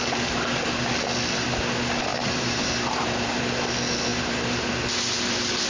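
Steady outdoor background noise: an even hiss with a low steady hum and a few faint scattered ticks. About four and a half seconds in, the hiss turns louder and brighter.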